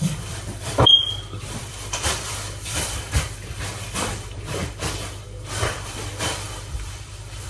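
Hands pressing and rubbing chicken pieces into dry seasoned flour on a ceramic plate: a run of soft, dry rustling strokes about twice a second, with one sharp clink against the plate about half a second in.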